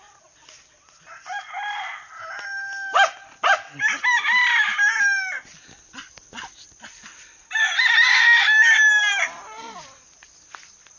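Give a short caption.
Several roosters crowing in turn.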